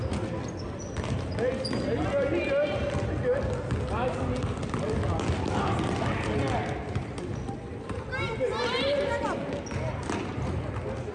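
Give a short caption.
A basketball being dribbled and bounced on an indoor gym court during a youth game, with players' feet moving on the floor and voices calling out across the hall.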